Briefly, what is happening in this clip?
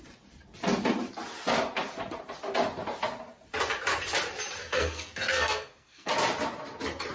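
Irregular knocks, bumps and clatters of things being handled in a kitchen sink.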